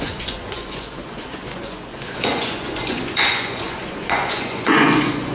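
Mealtime tableware sounds: a serving spoon clinking and scraping in a glass bowl, with scattered light clicks of plates and hands, and the loudest clatter near the end.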